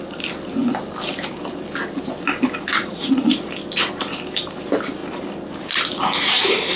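Close mouth sounds of a person biting into and chewing a glazed fried chicken drumstick topped with garlic mayo: wet smacks and chews, with a louder stretch of chewing near the end.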